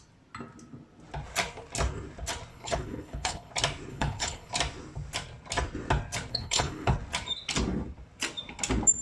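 Hydraulic bench press being pumped down, forcing a keyway broach through the bore of a steel gear: a run of sharp clicks and knocks, two or three a second, starting about a second in.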